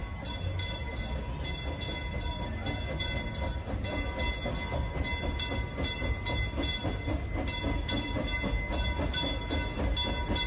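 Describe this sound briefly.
Narrow-gauge steam locomotive pulling in, growing steadily louder. A steady high ringing tone runs over a regular run of clicks and a low rumble.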